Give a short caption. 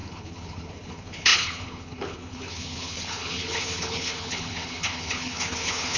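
Steady low machine hum with a crackling hiss over it from arc welding on steel.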